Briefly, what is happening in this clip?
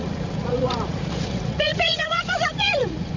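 Voices calling out in short, high-pitched phrases, over a steady low hum.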